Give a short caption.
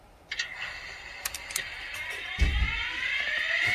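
ESU sound decoder in an N-scale Atlas GP40-2W model diesel locomotive playing its engine start-up sound.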